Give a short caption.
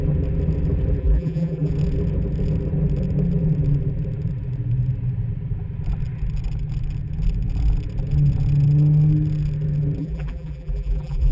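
2003 SVT Mustang Cobra's supercharged 4.6-litre V8 driving along.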